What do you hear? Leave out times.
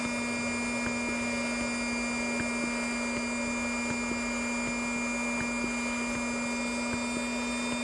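Small electric inflatable-boat air pump running with a steady hum and rush of air while it inflates a boat chamber. The chamber seems to have stopped firming up, as though the pump has reached the most pressure it can give.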